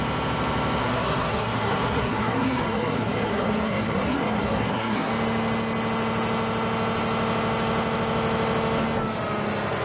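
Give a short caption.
A McNeilus garbage truck's engine revs up and holds a steady raised speed, with a steady whine over it, while the truck's hydraulics work.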